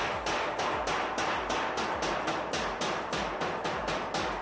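Rapid hammer blows on a metal roof gutter, about four a second, stopping near the end: a leaking gutter being repaired on a tin roof.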